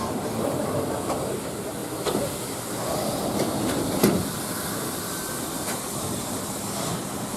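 A passenger train starting away, heard from an open carriage window: steady rolling and running noise with a hiss, and two sharp knocks, the louder one about four seconds in.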